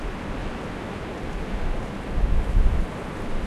Summer Beach Storm (2)
Ambient recording of waves breaking on the beach at Bournemouth, UK during storm August 2021. Stereo recording 120degrees separation which produces quite a lot of wind noise. Recorded on Zoom H4n Pro using the built in mics.
beach, Bournemouth, cliff, coast, field-recording, ocean, sea, storm, surf, United-Kingdom, waves, wind